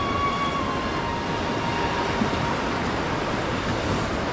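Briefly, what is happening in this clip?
Steady rush of lake waves washing against the pier, with wind on the microphone.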